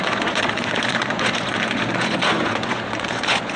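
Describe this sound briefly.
Steady wash of surf and wind, with the crinkling and rustling of plastic instant-noodle packets and sachets being handled and torn open.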